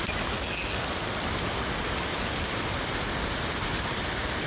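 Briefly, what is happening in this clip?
Steady rushing noise of river water and rain.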